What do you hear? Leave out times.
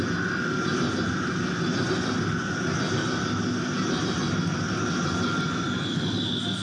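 Mouth-made impression of an elevated subway train going by, voiced into a handheld microphone with cupped hands.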